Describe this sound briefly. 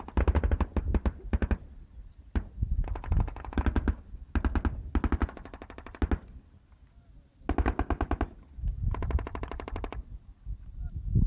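Bursts of automatic gunfire, each a quick string of shots, following one another with short pauses.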